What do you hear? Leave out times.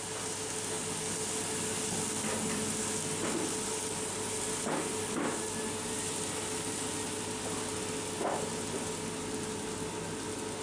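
N-gauge model train (KATO 221 series electric multiple unit) running on the track: a steady whirring hiss of motor and wheels with a faint steady tone, broken by a handful of sharp clicks.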